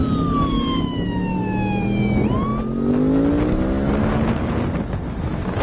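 A police siren wails, falling slowly, turning up again about two and a half seconds in and rising once more near the end. Under it, a sport bike's engine runs and then revs up as the bike accelerates away.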